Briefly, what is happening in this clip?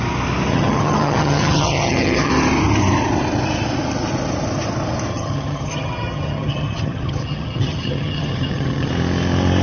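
Motor vehicles driving past on a road, one after another.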